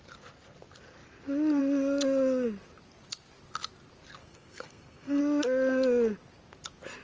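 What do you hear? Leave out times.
A boy chewing crisp raw guava.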